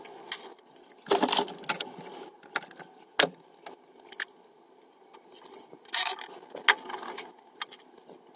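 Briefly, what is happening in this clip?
Irregular light clicks, clinks and scrapes of things being handled, coming in scattered clusters with short quiet gaps between them.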